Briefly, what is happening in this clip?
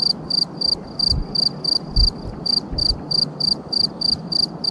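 A cricket chirping steadily.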